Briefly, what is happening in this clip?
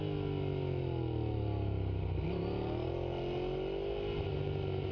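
Ducati Hypermotard 1100's air-cooled L-twin engine, heard from a camera mounted on the bike's belly, being ridden hard on a track. The engine note climbs and drops again and again, revving up through the gears and falling back on shifts and braking.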